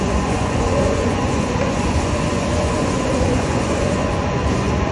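Steady low rumble and hum of airport terminal background noise, with no single event standing out.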